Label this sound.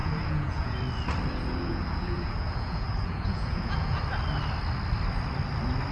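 birds and insects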